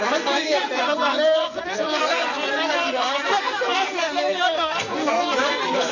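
Several voices talking over one another at once in a heated argument.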